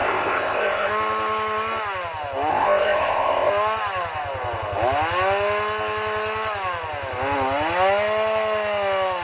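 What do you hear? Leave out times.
An engine idling steadily.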